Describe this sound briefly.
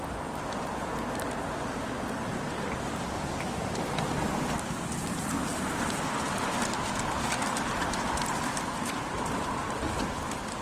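Steady street traffic noise.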